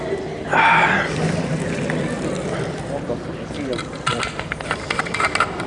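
A plastic water bottle being handled, giving a quick run of sharp crinkles and clicks near the end. A short breath comes about half a second in.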